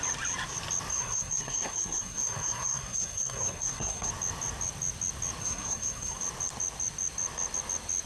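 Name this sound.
insect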